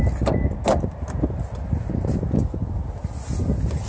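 A car door being opened as someone gets into the car: a few sharp clicks and knocks in the first second and a half, over a low rumble of phone handling and wind noise.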